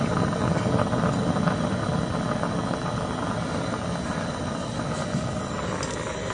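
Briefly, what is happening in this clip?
Workzone portable gas heater burning just after being lit on a screw-on gas bottle: a steady low noise from the burner flame, slowly getting quieter.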